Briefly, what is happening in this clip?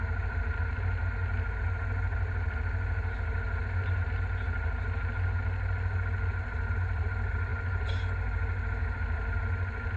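Ford Escort Mk2's engine idling steadily, heard from inside the cabin with a deep, constant low hum.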